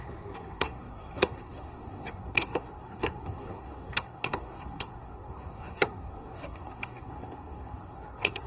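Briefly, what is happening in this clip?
A 10 mm spanner tightening the nut on a car battery's hold-down clamp.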